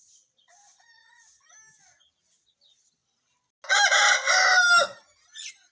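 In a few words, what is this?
rooster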